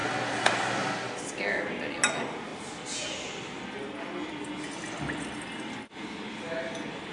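Liquid being poured from a glass flask into a glass bottle, with two sharp clinks of glassware, about a half and two seconds in.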